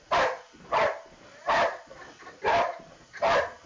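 Boxer dog barking over and over, about five loud barks at an even pace of roughly one every three-quarters of a second.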